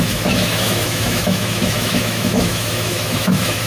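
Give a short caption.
Spatula stirring and scraping flour toasting in a metal pot for a soup roux, with irregular knocks against the pot and a faint sizzle underneath.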